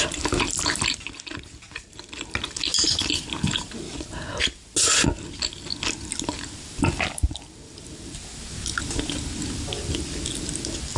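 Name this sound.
chewing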